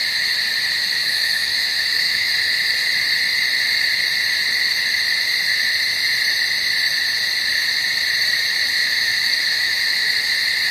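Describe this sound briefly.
Steady night-time animal chorus: a shrill, high, unbroken ringing that holds the same pitch and level throughout.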